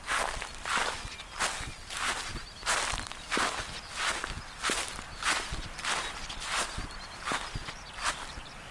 Soundscapes > Nature
footsteps marshy ground 2
walking in May in the marshy fields of the island of Foula. Recorded with a zoom H5
gras, marsh, walking, footsteps